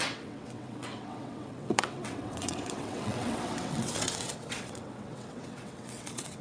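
Blue protective plastic film being peeled off a new stainless-steel door sill plate and crumpled in the hand: a crinkling rustle that swells around the middle, with a sharp click about one and a half seconds in and another near the end.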